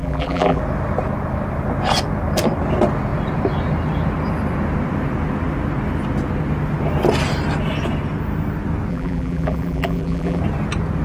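Several short knocks and bumps as a large bird feeder is lifted, turned and set down on a table, over a steady low mechanical hum.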